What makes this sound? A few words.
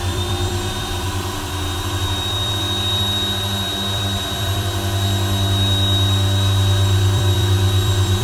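electric blower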